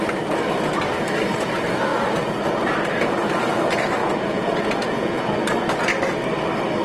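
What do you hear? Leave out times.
Metal ladle and tongs clinking and scraping against a steel pan as chicken pieces are stirred in thick gravy, with scattered sharp knocks over a loud, steady rushing noise.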